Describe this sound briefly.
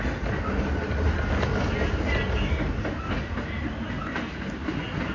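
Interior of a moving R46 New York City subway car at speed: steady wheel and rail rumble with rapid clicks of the wheels over the track.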